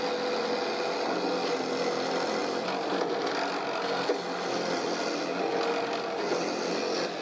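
Drill press running steadily with a 10 mm bit boring a hole into a wooden strip: a motor hum under the cutting noise of the bit in the wood.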